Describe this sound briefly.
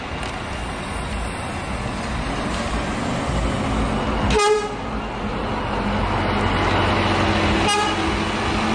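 Scania coach engine running as the bus drives slowly past and away.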